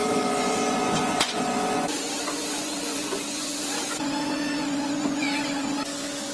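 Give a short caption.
Handheld woodworking power tools running on hardwood: a steady whine.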